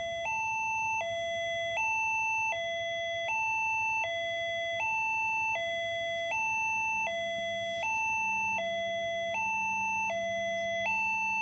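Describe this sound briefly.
Railway level-crossing alarm, a newly installed unit, sounding its warning.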